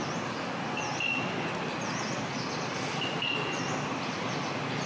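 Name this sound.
bird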